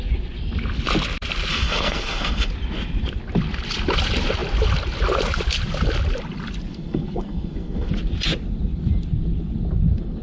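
A small bass splashing and thrashing at the water's surface beside the boat as it is reeled in, over a steady low wind rumble on the microphone. A single sharp click about eight seconds in.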